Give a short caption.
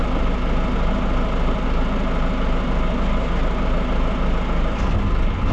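Tractor engine running steadily.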